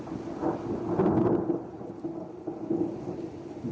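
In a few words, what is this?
thunder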